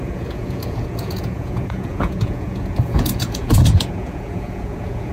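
Scattered light clicks and taps of things being handled, likely comic books and their boxes, with one louder thump about two-thirds of the way through.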